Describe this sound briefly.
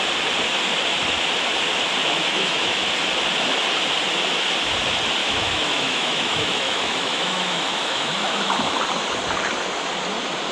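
Small waterfall spilling over a rock ledge into a creek, a steady rush of falling water.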